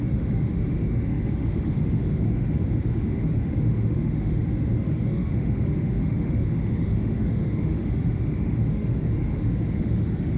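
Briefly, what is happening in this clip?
Low, steady rumble inside the cabin of a Boeing 737-800 on its landing approach: its CFM56 jet engines and the air rushing past the fuselage, heard from a window seat, with a faint steady whine over it.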